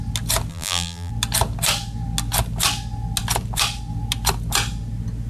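Jaccard Meat Maximizer handheld blade tenderizer pressed again and again into a raw chicken breast, clicking sharply with each press and release: loud clicks about once a second, fainter ones between.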